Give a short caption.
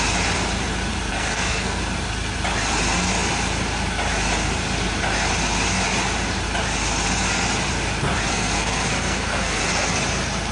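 Spray gun hissing over a steady motor hum while a vehicle's wheel area is spray-painted.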